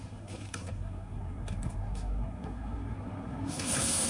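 A few light plastic clicks as the oil dipstick is drawn out of its tube on a Saab 9-5 V6 turbo engine. About three and a half seconds in, a steady hiss starts abruptly as the engine flush through the dipstick tube gets under way.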